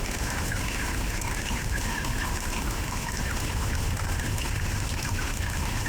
berlin wall of sound - panke river next to s-bahn, pankow. submitted by j.dickens & f.bogdanowitz.
Berlin, Germany